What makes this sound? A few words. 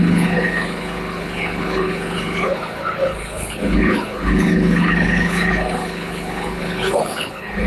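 excavator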